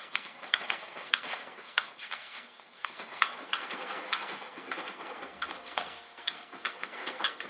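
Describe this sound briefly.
Light, irregular taps and knocks of hands and a long wooden rolling pin working flatbread dough on a wooden board.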